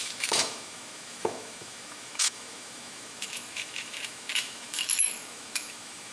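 Scattered light metallic clicks and clinks of small parts and tools being handled while a bike's fork and headset are fitted; some carry a short high ring. They are sparse at first, come closer together from about three seconds in, and the loudest is about four and a half seconds in.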